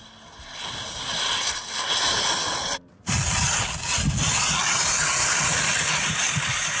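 Skis scraping over hard, icy spring snow during a descent, with wind buffeting the microphone. The sound drops out briefly about two and a half seconds in, then comes back louder, with an uneven low rumble under the hiss of the scraping.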